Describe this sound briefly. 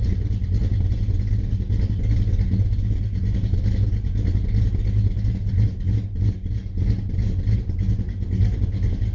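Car engine running at a steady speed, a loud, low, rough drone that neither rises nor falls.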